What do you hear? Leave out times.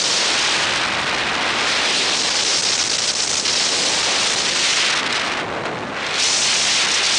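Wind rushing over an action camera's microphone and skis hissing and scraping on packed snow during a downhill ski run, dipping briefly a few times.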